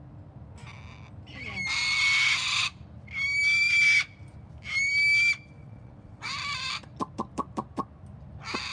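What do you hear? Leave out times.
Birds calling: short scattered calls.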